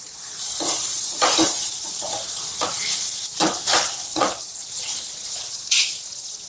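Wooden spatula stirring baby potatoes in a thick masala in a stainless steel pan, with a steady sizzle and scattered sharp scrapes of the spatula against the pan, the loudest about six seconds in.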